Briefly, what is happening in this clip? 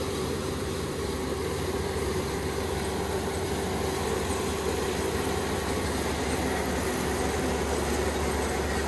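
Kubota rice combine harvester running steadily while cutting rice: its diesel engine and cutting and threshing machinery make a continuous low drone with a steady mid-pitched tone above it.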